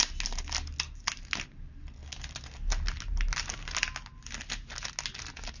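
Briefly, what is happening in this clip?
Foil-lined plastic trading-card booster pack being torn open and crinkled by hand.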